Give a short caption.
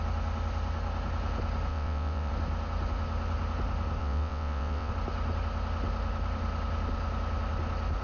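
A boat's engine running steadily with a deep rumble and a steady hum, over the rush of water along the hull.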